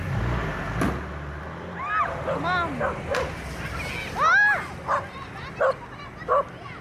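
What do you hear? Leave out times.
A dog barking repeatedly.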